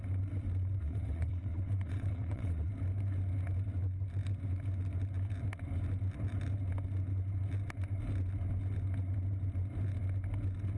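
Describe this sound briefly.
Loud, steady low rumble of a bicycle rolling along a paved path, picked up by a seat-post-mounted GoPro Hero 2 as wind and road vibration.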